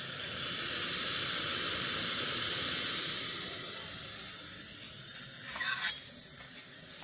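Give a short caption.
Gas burner on a cooking-gas cylinder, just lit.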